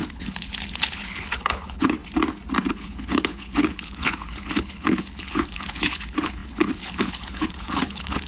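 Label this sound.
ice chewing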